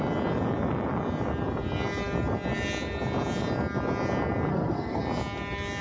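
A boat's engine running steadily, with wind buffeting the microphone.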